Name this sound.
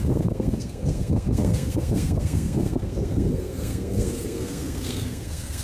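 wind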